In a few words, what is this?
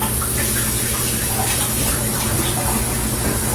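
water faucet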